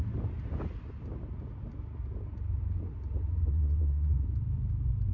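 Mercedes-Benz SL550 (R231) twin-turbo V8 running under way through an exhaust fitted with cutouts: a deep rumble that grows louder about two and a half seconds in. Wind buffets the microphone throughout.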